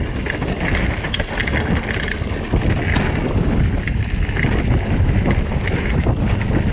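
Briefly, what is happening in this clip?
Mountain bike descending a dirt trail: tyres rolling over dirt and loose rock with the bike rattling, under heavy wind rush on the body-mounted camera's microphone. It grows louder as the speed builds.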